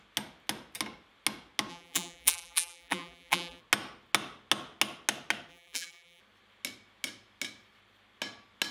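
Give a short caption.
Blacksmith's hand hammer striking red-hot steel bar stock on an anvil.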